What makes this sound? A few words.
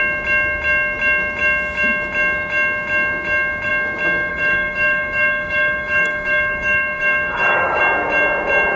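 crossing bell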